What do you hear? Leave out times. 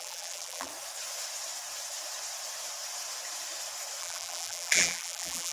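Chicken and vegetables sizzling in a wok over a low flame, with a spoon stirring through them and knocking against the wok now and then in sharp clicks.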